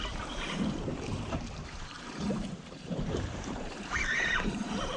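Wind buffeting the microphone over choppy sea and waves washing against the boat, while a Penn Spinfisher spinning reel is cranked to bring in a hooked fish; a brief higher-pitched whirr comes about four seconds in.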